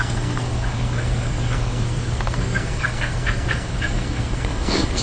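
Small birds chirping faintly: many short, scattered chirps, with a quick run of higher, thinner notes near the end.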